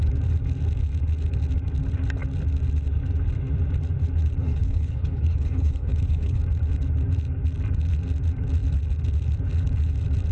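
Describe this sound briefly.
Steady low rumble of wind buffeting and road noise on a handlebar-mounted GoPro Hero while a bicycle rides along a tarmac road.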